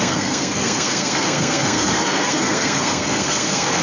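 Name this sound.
flood torrent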